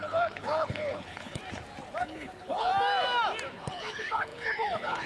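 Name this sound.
voices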